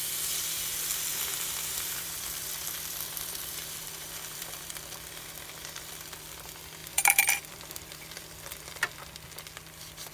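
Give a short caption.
Whisked egg and buttered bread frying in a hot Ridge Monkey sandwich-toaster pan as the egg is poured in.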